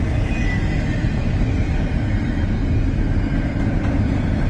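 BNSF double-stack intermodal freight train rolling past, its loaded container well cars making a steady rumble.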